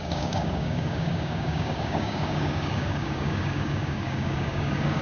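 1997 Ford Expedition's V8 running steadily as the SUV rolls slowly forward over gravel toward the listener.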